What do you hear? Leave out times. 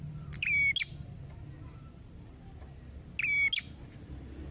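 A caged tailorbird calling.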